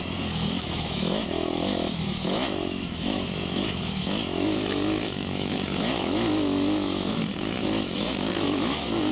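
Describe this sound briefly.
Yamaha 250 cc four-stroke dirt bike engine heard on board while riding a rough trail, its pitch rising and falling continually with the throttle.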